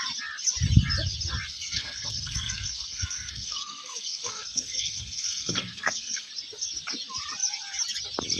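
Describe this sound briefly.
Small birds chirping and twittering steadily.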